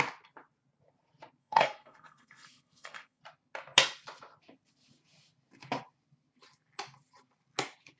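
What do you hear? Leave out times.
Hands opening a cardboard trading-card box and handling rigid plastic card holders.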